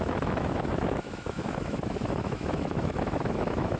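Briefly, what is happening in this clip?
Onboard riding sound of a Honda Varadero 125 motorcycle: steady wind rush over the microphone with the 125 cc V-twin engine running underneath.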